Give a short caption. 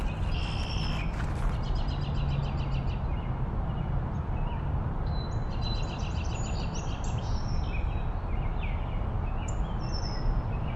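Outdoor ambience.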